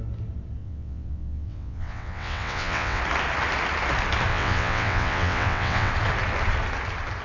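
Audience applauding, starting about two seconds in over a low hall rumble and fading away near the end.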